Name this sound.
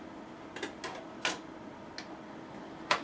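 disc case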